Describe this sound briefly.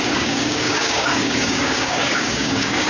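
Bath tap running steadily into a filling bathtub, with a hand swishing through the water to check its warmth.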